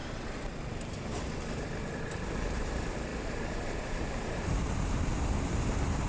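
Motorcycle riding on a highway, its engine running under a steady rush of wind and road noise. About two-thirds of the way in the sound gets louder, with more low rumble.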